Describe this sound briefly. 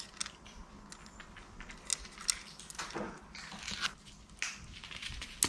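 Maltese puppies crunching dry kibble, a steady run of irregular crisp crunches.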